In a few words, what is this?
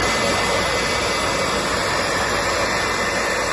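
hair dryer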